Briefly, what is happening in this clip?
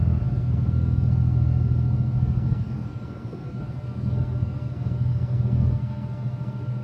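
Ferry's engine running steadily, heard on board, as a low hum.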